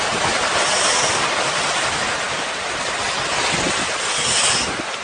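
Small sea waves washing and fizzing over flat limestone rocks into a shallow cove, with two louder surges of foam, about half a second in and again near the end, before the sound fades out.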